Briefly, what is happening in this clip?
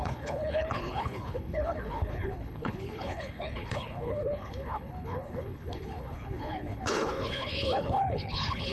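Basketballs bouncing on an outdoor court.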